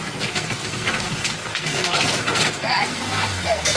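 Machete striking a coconut shell: a run of sharp, irregular knocks over a steady low hum.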